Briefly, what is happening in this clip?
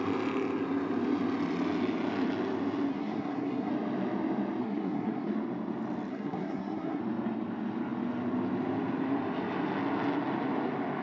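Pack of modified race cars running laps on a short oval, engines loud and continuous, their pitch rising and falling as the cars go around.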